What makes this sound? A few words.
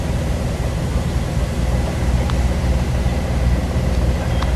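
ferry engine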